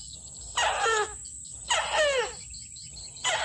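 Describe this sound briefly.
Crake calls.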